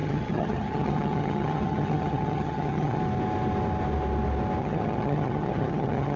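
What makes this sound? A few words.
airliner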